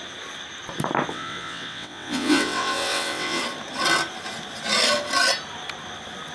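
A stone pestle working in a stone mortar: a sharp knock, then rasping, scraping grinding strokes.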